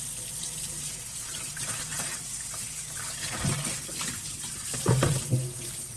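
Kitchen tap running into a stainless steel sink while gloved hands rinse things under it, with a couple of brief knocks about three and a half and five seconds in.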